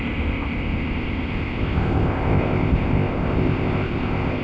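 Hot-air balloon's propane burner firing in one continuous, steady blast.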